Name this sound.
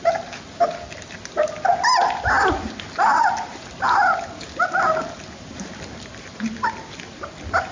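puppy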